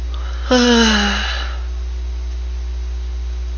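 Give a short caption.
A man lets out two wordless voiced sighs while stretching, each falling in pitch.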